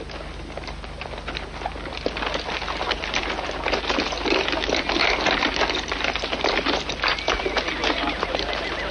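Horse hooves and a buggy's wheels on a dirt street, a string of irregular clopping and knocking that grows louder and then dies away as the rig pulls up.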